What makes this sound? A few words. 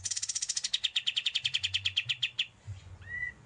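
songbird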